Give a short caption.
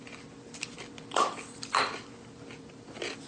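Soft chewing of food with faint small ticks, over a steady low hum.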